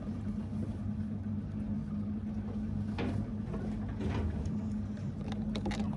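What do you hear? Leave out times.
Boat engine idling steadily, a constant low hum, with scattered short clicks and knocks.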